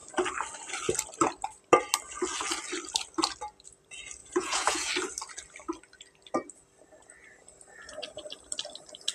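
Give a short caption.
Wooden spoon stirring chicken pieces as they fry in a thick masala in a pot. There is a wet sizzle.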